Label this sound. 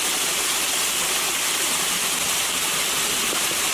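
waterfall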